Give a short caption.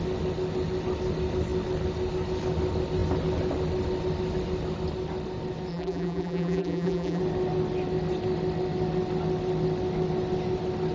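Cabin noise of an Airbus A320-214 taxiing, its CFM56 engines at idle: a steady hum with a steady whine over a low rumble.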